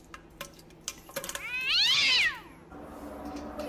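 A single meow, rising and then falling in pitch, about two seconds in, with a few faint clicks before it.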